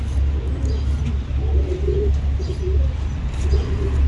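Domestic pigeons cooing: low warbling coos repeated several times, over a steady low rumble.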